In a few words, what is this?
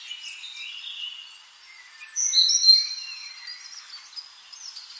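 bird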